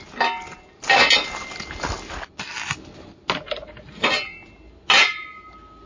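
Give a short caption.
Square steel tubing clinking and clanking as pieces are handled and set down.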